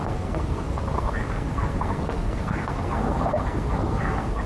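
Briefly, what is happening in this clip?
Shallow brook trickling over stones and debris: faint, irregular bubbling and plinking water.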